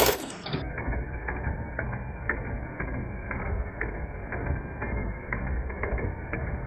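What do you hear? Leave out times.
Carette 105/5 tin toy steam engine running and driving a belt-driven toy sawing figure.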